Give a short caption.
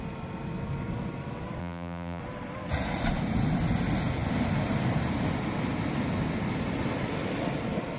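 DJI FPV drone's motors and propellers whining steadily over a rush of wind noise. The whine swells and eases with the throttle.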